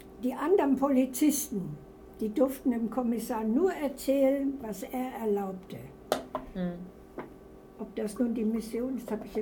I’m with Maria Fisch in her small office full of books and papers helping her archiving some of her images from the Kavango on the computer. While doing so, I’m trying to squeeze as many stories as possible out of her; sometimes I’m successful… but Maria is a hard worker...
Maria Fisch spent 20 years in the Kavango area, first as a doctor then as ethnographer. She published many books on the history, culture and languages of the area.
Swakopmund, Namibia, 2 January 2009, 15:44